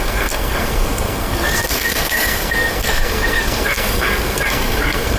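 Domestic turkey gobbling: a quick run of short falling notes about four seconds in, after a held thin note. Light clicks and rustles of flower heads being picked by hand run underneath.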